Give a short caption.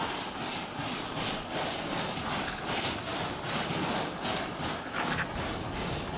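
Hoofbeats of a horse cantering on soft sand arena footing: a steady, even rhythm of dull strikes.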